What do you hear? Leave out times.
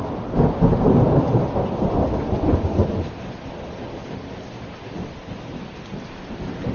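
Thunderstorm: steady rain with two long rolls of thunder.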